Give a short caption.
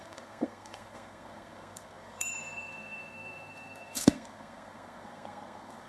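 Stiletto heels on a hard floor while a peeled banana is pressed flat under one shoe: a few sharp heel knocks.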